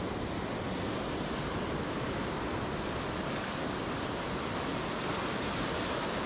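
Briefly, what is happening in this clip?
Ocean surf breaking and foaming up a sandy beach, a steady loud rush of noise with wind on the microphone.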